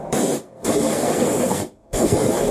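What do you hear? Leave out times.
Knocks and handling clatter.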